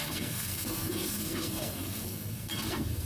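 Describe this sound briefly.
A spatula stirring and scraping a thick yellow spiced sauce in a two-handled wok over a low sizzle, with about five sharp knocks of the spatula against the pan.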